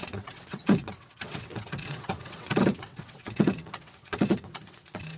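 Sailboat winch being cranked by hand to hoist the mainsail on its halyard, the ratchet clicking in repeated surges a little under a second apart with each turn of the handle.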